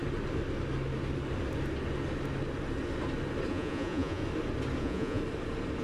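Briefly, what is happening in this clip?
Komatsu crawler bulldozer's diesel engine running under load as it pushes rock, with its steel tracks clanking.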